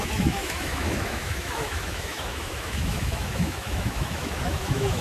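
Rushing water of shallow river rapids flowing around the boat, a steady noise with a low rumble underneath.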